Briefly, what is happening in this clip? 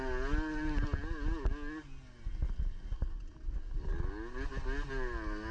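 Suzuki AX100's two-stroke single-cylinder engine racing flat out, heard from on the bike.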